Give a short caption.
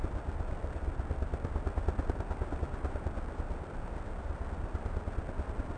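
An ATV engine idles with a rapid, low pulsing rumble under the steady rush of a fast, swollen snowmelt creek.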